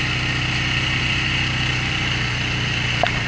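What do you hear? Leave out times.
ATV engine running at a steady speed along a bumpy dirt trail, a constant hum.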